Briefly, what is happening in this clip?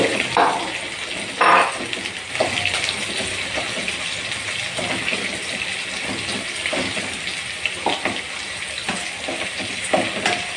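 Shallots and garlic frying in sesame oil in a nonstick wok, with a steady sizzle and a wooden spatula stirring and scraping against the pan.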